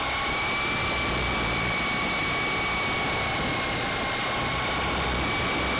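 Blade CX2 coaxial electric RC helicopter in flight, heard from a camera mounted on it: a steady high motor whine over the rush of the rotors, working hard under the camera's weight.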